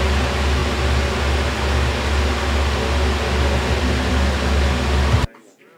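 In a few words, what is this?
background hum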